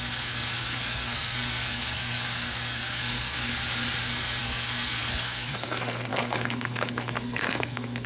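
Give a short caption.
Strips of seasoned steak sizzling in a nonstick skillet, a steady frying hiss.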